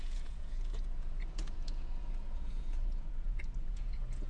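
Steady low rumble of a car cabin with the car running, with scattered small clicks and crinkles of someone chewing a sandwich and handling its wrapper.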